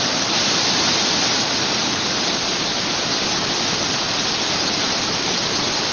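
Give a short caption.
Fast mountain stream rushing over boulders in whitewater rapids.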